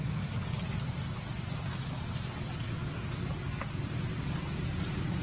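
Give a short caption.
Steady outdoor background noise: a dense low rumble with a fainter high hiss above it and a few faint ticks, with no distinct animal calls.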